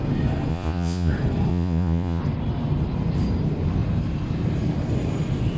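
Wind buffeting the microphone in an open belfry: a steady low rumble, with a few faint short chirps.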